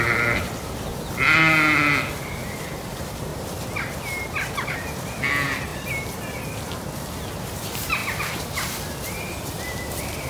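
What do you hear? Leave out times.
Zwartbles sheep bleating.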